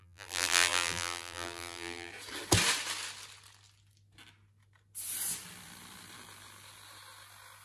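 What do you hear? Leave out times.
Slime being squeezed, poured and stirred in a glass bowl.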